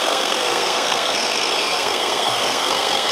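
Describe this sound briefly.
Dewalt DCCS620 12-inch battery chainsaw running under load, its electric motor whine and chain cutting through a downed log.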